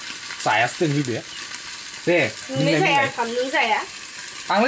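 Food sizzling as it fries in a pan, a steady hiss heard under people talking.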